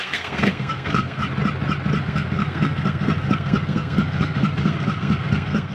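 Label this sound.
truck engine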